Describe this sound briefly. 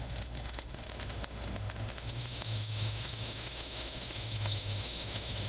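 Fried rice sizzling in a nonstick pan as it is stirred and turned with a wooden spatula, with a few sharp knocks of the spatula against the pan.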